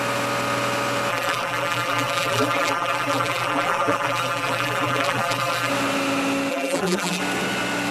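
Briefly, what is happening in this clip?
Concrete mixer truck's diesel engine running at raised revs to turn the drum while it discharges concrete down the chute into the pump hopper.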